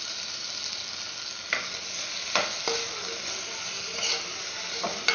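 Diced potato and onion sizzling in hot oil in an aluminium pressure cooker. From about one and a half seconds in, a spoon stirs them, knocking against the pot about six times.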